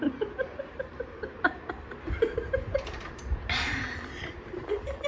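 A young woman laughing in a run of short bursts, with a louder breathy rush of air a little under four seconds in.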